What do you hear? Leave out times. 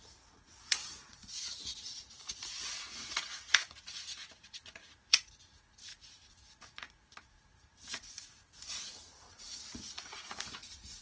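A sheet of white paper being folded and creased by hand: rustling and rubbing as fingers press along the folds.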